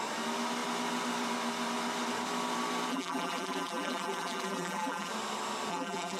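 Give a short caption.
Assistent AKM6120b stand mixer's 800 W motor running.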